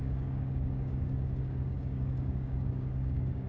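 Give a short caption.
Car engine and road noise heard from inside the cabin while driving at a steady speed, a steady low hum.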